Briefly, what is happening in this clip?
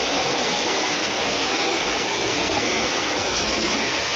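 River in flood rushing steadily, a strong, fast current running past the bank.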